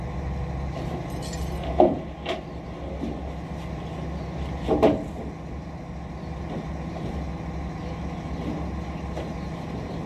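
Truck engine running steadily at idle, with two brief louder noises, the first about one and a half seconds in and the second about three seconds later.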